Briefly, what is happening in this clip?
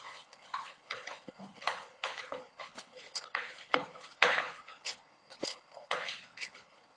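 Close-miked eating sounds: irregular wet mouth clicks and smacks of chewing, with cutlery now and then tapping and scraping the plate.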